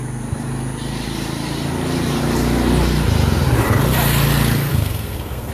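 Motorcycle engine running as it approaches, growing louder and passing close about three and a half seconds in, then easing off.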